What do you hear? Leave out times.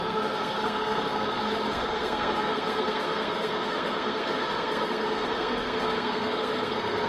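Electric motor drive of a camper's pop-top roof running steadily as the roof is raised: an even mechanical hum with a constant whine that does not change over the whole stretch.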